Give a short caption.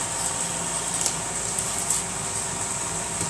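Steady mechanical hum and hiss.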